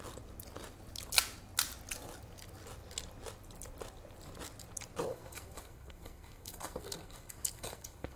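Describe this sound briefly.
Pani puri being eaten: crisp fried puri shells crunching as they are bitten, with wet chewing, in irregular scattered crunches.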